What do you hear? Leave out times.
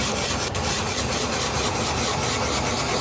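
A bristle paintbrush scrubbing charcoal onto paper in rapid back-and-forth strokes, a fast, dry, scratchy rubbing.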